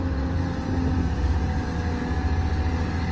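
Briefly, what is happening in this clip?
Diesel engines of heavy earthmoving machinery running steadily under work, with a deep rumble and several held whining tones that waver slightly in pitch.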